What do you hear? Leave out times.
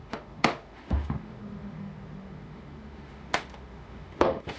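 Seasoning pork belly and starting a sauce.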